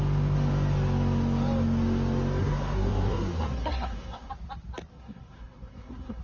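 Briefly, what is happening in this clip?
Off-road side-by-side engine running steadily.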